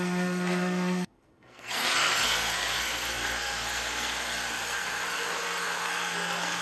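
A steady hum for about two seconds, a brief cut-out, then a handheld jigsaw running steadily as it cuts plywood.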